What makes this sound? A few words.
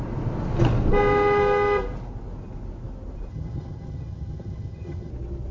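car horn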